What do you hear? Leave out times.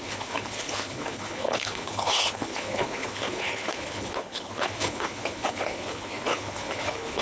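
Close-miked eating sounds: biting and chewing a hand-eaten mouthful of rice with sardine, shrimp and petai sambal, with many short crisp clicks and wet smacks.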